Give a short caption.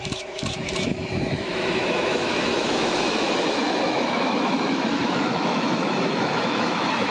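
SU45 diesel locomotive sounding its horn.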